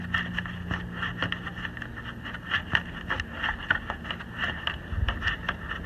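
Small irregular clicks and scraping of a radar power-cable connector being twisted and worked loose by hand, with a faint low hum that stops about one and a half seconds in.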